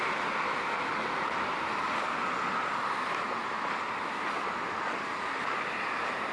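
Steady rush of road traffic from a wide multi-lane road, an even hiss of tyres with no single vehicle standing out, easing slightly in level.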